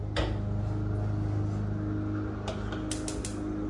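A metal pot set down on a gas range's grate with a clatter about half a second in, then the stove's spark igniter clicking several times in quick succession as the burner is lit. A steady low engine hum from a lawn mower outside runs underneath.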